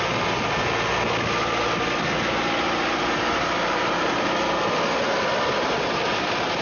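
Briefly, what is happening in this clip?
Farm tractor's diesel engine running while it pulls a seed planter during sowing.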